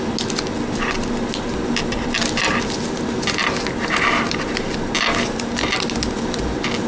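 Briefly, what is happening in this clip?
Origami paper being folded and creased by hand: faint, irregular crinkles, clicks and scrapes of paper against fingers and the tabletop, over a steady low hum.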